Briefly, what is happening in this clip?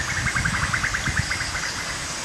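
Forest ambience.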